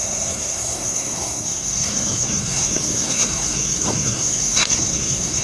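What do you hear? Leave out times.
Crickets chirring at night.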